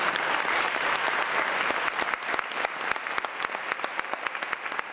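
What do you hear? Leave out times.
Audience applauding, with many people clapping.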